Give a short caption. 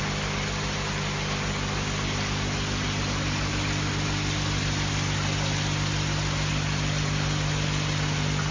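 Indoor water fountain pumps humming steadily, with water running and trickling as an even hiss behind the hum.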